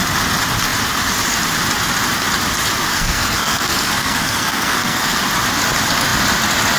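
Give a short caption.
Steady rain falling during a thunderstorm.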